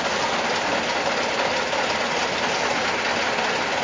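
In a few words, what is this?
bus engine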